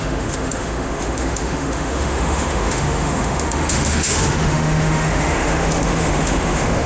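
Cat crunching dry kibble from a plate: small irregular clicks, with a sharper one about four seconds in, over a steady low hum of road traffic.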